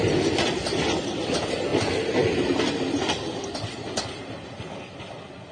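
Indian Railways passenger coaches running past at speed: a dense rumble with sharp clicks of the wheels over rail joints. The sound fades from about three and a half seconds in as the last coach moves away down the track.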